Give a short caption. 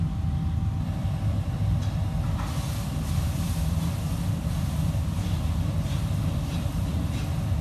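Gas wok burner and extractor hood in a commercial kitchen, running with a steady low rush.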